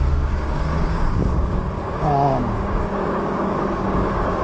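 Riding noise from an e-bike moving along a paved street: a steady rush of wind and tyre noise, heaviest and lowest in the first second. A short voiced hum comes about two seconds in.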